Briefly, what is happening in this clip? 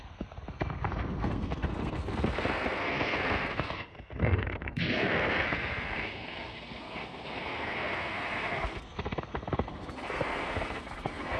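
Wind buffeting the phone's microphone on a moving motorbike: a loud, irregular crackling rush that drops out briefly a few times.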